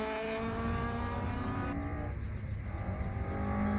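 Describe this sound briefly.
Rally car engines revving hard and accelerating through the gears, the pitch climbing and dropping back at each change, as cars run past one after another.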